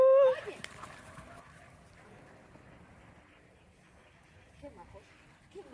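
A person's drawn-out, rising call ends about half a second in. Then there is a quiet open-air stretch with a few faint, scattered short sounds near the end.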